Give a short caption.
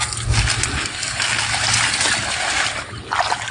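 Hands sloshing and splashing in shallow water among dense water hyacinth, with the stems and leaves rustling and crackling as they are pushed aside.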